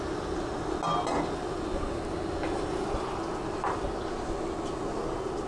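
Prawns and onions sizzling steadily in a non-stick frying pan while a wooden spatula stirs them, with two sharp knocks on the pan about a second in and a couple of lighter clinks later.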